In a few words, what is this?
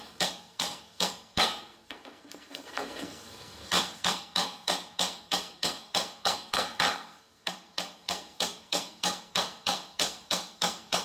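hammer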